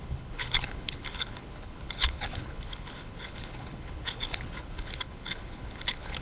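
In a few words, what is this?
underwater camera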